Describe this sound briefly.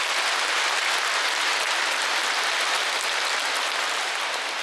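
A large audience clapping.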